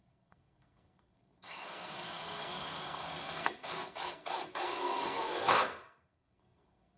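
DeWalt 20V cordless drill driving a 3-inch screw into a pine 4x4 without a pilot hole. The motor starts about one and a half seconds in and runs steadily with a slight rising whine. It is then pulsed on and off three times in quick succession, runs once more and stops about a second before the end.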